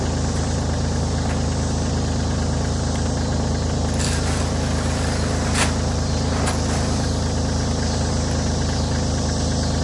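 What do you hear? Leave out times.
Compact tractor engine idling steadily.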